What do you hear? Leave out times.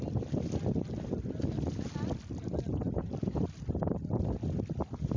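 Wind buffeting the microphone on a small motorboat underway, over the steady run of the boat's motor and water rushing along the hull.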